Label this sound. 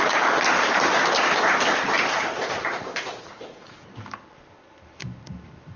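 applause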